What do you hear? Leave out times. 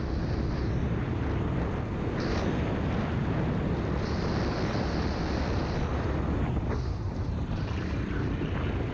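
Go-kart engine running hard at racing speed, its note rising and falling with throttle through the corners.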